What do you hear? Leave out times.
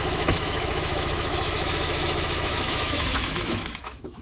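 Fiat Panda engine running steadily as the car moves off slowly, heard from outside the car.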